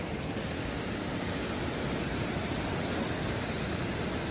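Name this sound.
river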